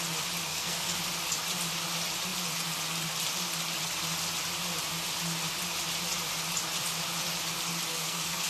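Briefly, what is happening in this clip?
Steady rain falling: an even hiss of many drops that neither builds nor eases, with a steady low hum underneath.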